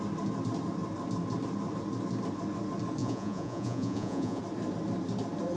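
Commercial Mughal stand mixer running, its wire whisk beating sponge-cake batter in a steel bowl: a steady motor hum with a light, irregular rattle.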